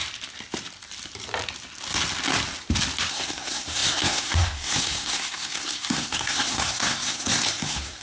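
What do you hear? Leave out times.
Black plastic bin-bag wrapping crinkling and tearing as it is pulled open by hand, with irregular sharp crackles.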